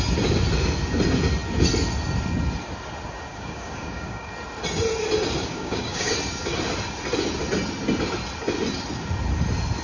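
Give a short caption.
Norfolk Southern freight train's covered hopper and tank cars rolling past a grade crossing: a continuous rumble of steel wheels on rail, with irregular clicks and clunks.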